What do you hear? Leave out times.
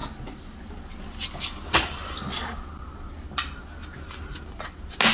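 Protective plastic cover being peeled off a new iPhone and handled: a few scattered short crackles and clicks.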